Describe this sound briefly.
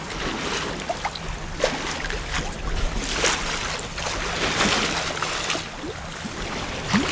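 Water rushing and splashing along a sailboat's hull as it sails, with wind buffeting the microphone.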